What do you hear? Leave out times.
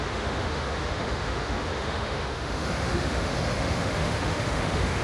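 Waterfall rushing: a steady roar of falling water that grows louder in steps as the falls are approached.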